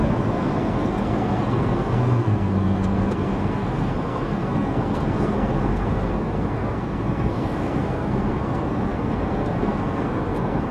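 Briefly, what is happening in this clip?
Steady road noise heard from inside a car cruising at highway speed: tyre and wind noise with a low engine hum, unchanging throughout.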